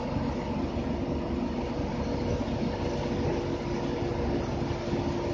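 Cabin noise of an RTS city bus under way: engine and road noise make a steady drone, with a constant whine running through it.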